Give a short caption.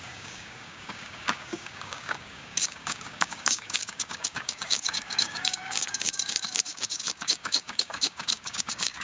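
Knife blade scraping scales off a large raw fish in rapid repeated strokes, each stroke a short rasping click.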